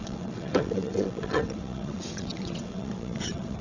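Three small metallic clinks about a second in, with faint liquid drips, as a carburetor float bowl is lifted out of an ultrasonic cleaner's degreaser bath with pliers, over a faint steady hum.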